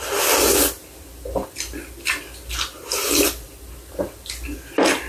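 Someone slurping hot beef soup broth from a small bowl: a long slurp about half a second in, then quiet mouth and swallowing noises and a shorter slurp about three seconds in.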